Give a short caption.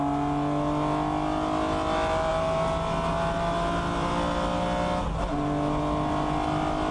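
BMW E36 M3's straight-six race engine heard from inside the cockpit, pulling hard through the gears: the pitch climbs and drops back at each gear change.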